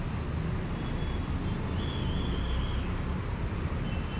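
Steady noise of traffic moving along a flooded street: vehicle engines and water churning under the wheels over a low rumble. A faint high-pitched tone sounds twice, briefly.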